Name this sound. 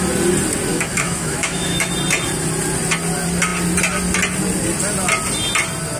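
spatula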